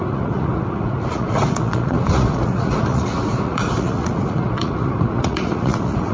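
Leather handbag being handled and a wallet taken out onto a desk: soft rustling with a few sharp clicks and knocks, the loudest about two seconds in, over a steady low hum.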